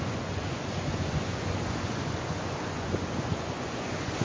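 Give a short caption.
Sea surf breaking on a beach.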